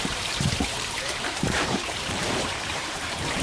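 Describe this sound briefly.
Steady rain falling, with a few irregular drips or taps landing nearby.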